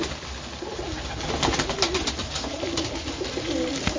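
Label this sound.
pigeon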